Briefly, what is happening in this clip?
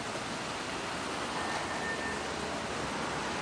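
Steady city street traffic noise, cars passing.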